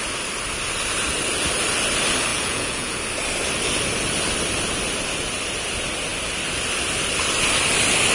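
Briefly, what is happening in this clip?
Sea surf washing onto a beach: a steady rushing that swells a little as waves break.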